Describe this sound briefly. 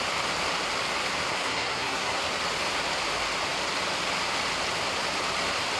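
Steady rushing water, an even, unbroken roar like a stream or waterfall.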